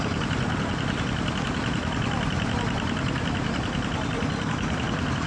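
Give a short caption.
Small boat engine idling steadily.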